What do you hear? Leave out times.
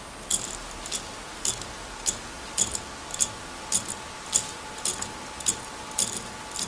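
Lego Technic pendulum clock with a pin wheel escapement ticking.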